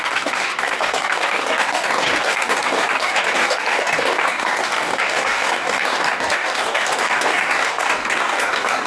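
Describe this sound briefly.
Audience applauding steadily with dense clapping at the close of an orchestra's performance.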